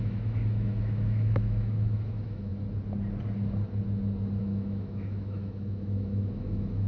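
A steady low hum at two pitches, one about twice the other, with a faint click just under one and a half seconds in.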